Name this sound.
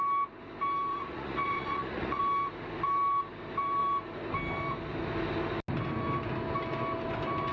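reversing alarm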